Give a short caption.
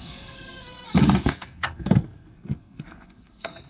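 Cordless drill driving a solar-panel mounting bolt into the camper roof.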